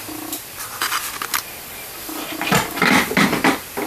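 Clear plastic tub being slid out of a rack and handled: scattered plastic knocks and scrapes, loudest about three seconds in.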